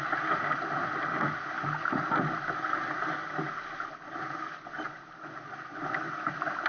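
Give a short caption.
Water rushing and splashing along the hull of a 470 racing dinghy sailing upwind, swelling and easing as the bow meets the waves.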